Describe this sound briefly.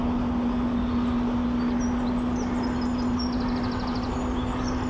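Narrowboat under way: a steady low hum from the boat's drive over a rumble of wind and water, with small birds chirping and trilling throughout.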